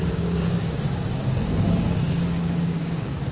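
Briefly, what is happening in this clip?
A motor vehicle engine running steadily, its pitch wavering slightly.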